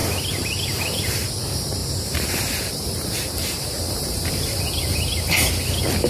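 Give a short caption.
Soft hoof steps of a horse walking on grass under a steady high buzz of insects.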